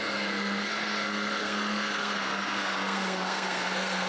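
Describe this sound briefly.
John Deere Pro Stock pulling tractor's turbocharged diesel engine running flat out under full load as it drags a weight-transfer sled, holding a steady pitch.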